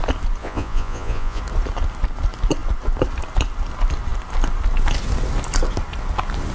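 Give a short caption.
A person biting into and chewing a soft matcha bread bun with a mochi filling: a steady run of short mouth clicks and smacks.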